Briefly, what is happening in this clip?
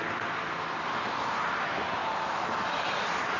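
Road traffic on a multi-lane highway.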